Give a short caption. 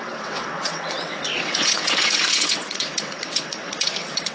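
Metal climbing carabiners and quickdraws clinking and clicking irregularly as they are handled and clipped onto a harness.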